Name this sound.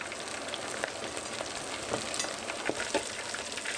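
deep fryer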